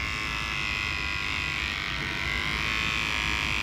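Battery-powered electric hair trimmer running with a steady, high buzz while it is worked along the hairline in a line-up.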